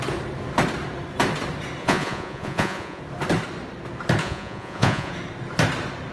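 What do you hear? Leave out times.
C61-105 3-ton hydraulic open-die forging hammer striking a red-hot flange blank in a steady rhythm.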